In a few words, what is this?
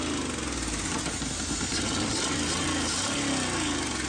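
car engine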